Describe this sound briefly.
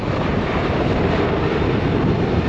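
Boeing 737-800's CFM56-7B turbofan engines at takeoff thrust during the takeoff roll.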